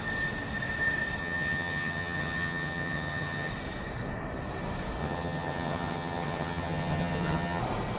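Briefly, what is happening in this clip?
Airliner engines heard from inside the cabin while the plane taxis.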